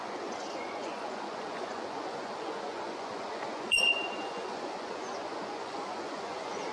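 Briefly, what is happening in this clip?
Red wattlebird calling: about six loud, sharp, harsh calls spaced irregularly.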